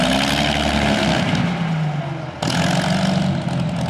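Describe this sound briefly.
Allison V-1710 V-12 engine of an IL-2 Sturmovik starting up.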